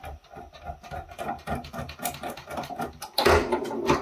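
Screwdriver turning out a retaining screw on a server power supply's sheet-metal case: a run of light clicks at about four a second, then one louder clatter about three and a half seconds in.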